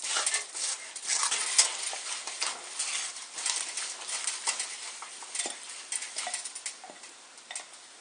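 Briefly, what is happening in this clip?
Black plastic slotted spatula stirring and scraping in a nonstick pan as a besan-and-ghee mixture is worked into sugar syrup: irregular light clicks and scrapes against the pan.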